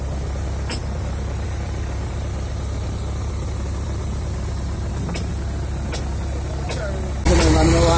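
Heavy-equipment diesel engine running steadily at idle, with a few faint clicks. Near the end the sound cuts abruptly to a louder engine with voices over it.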